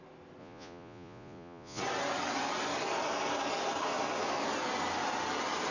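Handheld gas torch lit about two seconds in, catching with a click, then its flame hissing steadily as it heats a brass fitting and copper tube for silver brazing.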